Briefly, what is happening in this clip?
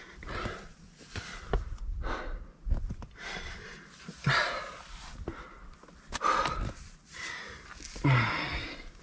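A climber breathing hard from exertion on a steep scrambling pitch.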